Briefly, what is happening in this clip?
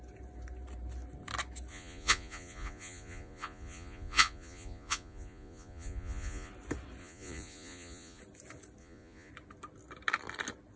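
Scattered clicks, taps and knocks of a Makita GA5034 angle grinder's housing parts being handled and fitted together by hand.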